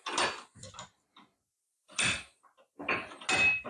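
Cast-iron bench vise being loosened: its T-handle is turned and the jaws open, giving a series of separate metal knocks and scrapes, the sharpest about two seconds in. Near the end a cluster of knocks carries a short high tone.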